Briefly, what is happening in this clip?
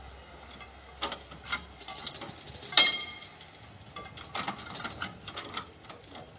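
Level-crossing barrier booms rising.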